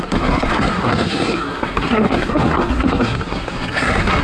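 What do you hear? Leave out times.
Specialized Enduro full-suspension mountain bike being ridden downhill on a loamy dirt trail. The tyres rumble over the ground, and the chain and frame give off frequent clattering knocks over bumps. The loudness swells and dips along the way.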